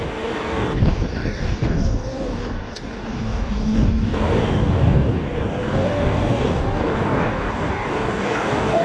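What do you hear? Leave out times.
Electric drift kart running hard, its electric motor whining and rising and falling in pitch with speed, over the noise of tires skidding through slides.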